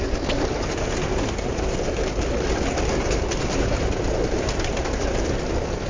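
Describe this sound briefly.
A large flock of rock pigeons cooing together in a loft, a dense, steady chorus with no pauses. Scattered short flaps and clatters come from birds taking off and landing.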